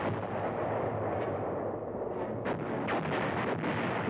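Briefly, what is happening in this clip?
Artillery fire and shell explosions.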